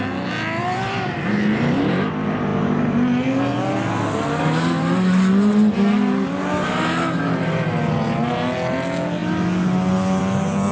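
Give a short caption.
A field of historic race cars (muscle cars and Group A-era touring cars such as a BMW M3 and a Holden Commodore) passing one after another, several engines revving up and down through the gears at once.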